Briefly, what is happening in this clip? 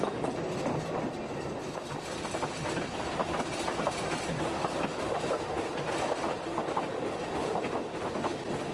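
Talyllyn Railway narrow-gauge passenger carriage running along the line, heard from an open carriage window: a steady rumble with the wheels clattering over the rail joints.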